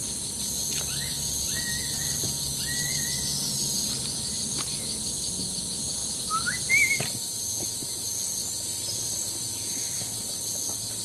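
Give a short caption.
Rainforest insect chorus: a steady high-pitched buzzing with a pulsing note that repeats evenly throughout.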